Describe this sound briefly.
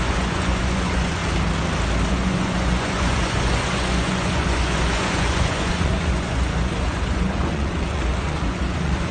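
Heavy vehicle's engine running steadily as it wades through floodwater, with a continuous rush and splash of water around the wheels.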